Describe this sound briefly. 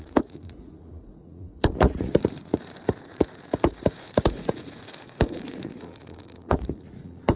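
Consumer fireworks going off.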